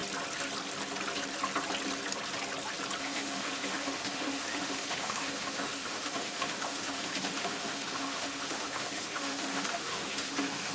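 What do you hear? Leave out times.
Small waves on a reservoir lapping and trickling against the grassy bank: a steady, crackling water sound with a faint steady hum underneath.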